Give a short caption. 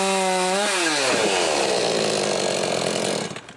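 YZ6200 Chinese clone gas chainsaw cutting limbs. The engine revs up and back down again and again.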